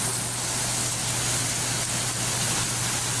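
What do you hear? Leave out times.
Heavy rain pouring down steadily, a dense even hiss with no thunderclaps, over a steady low hum.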